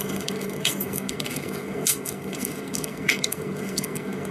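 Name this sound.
plastic bag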